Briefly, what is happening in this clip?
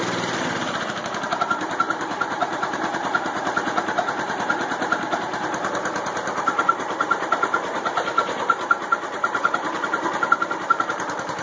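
Briggs & Stratton 850 Series single-cylinder lawnmower engine driving a homemade alternator generator under load.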